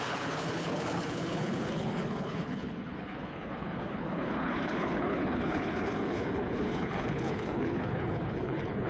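F-15 fighter's twin F100 turbofan engines running loud on afterburner as the jet banks away overhead. A dense jet rush with a sweeping, phasing quality, turning duller about two and a half seconds in as the aircraft draws away.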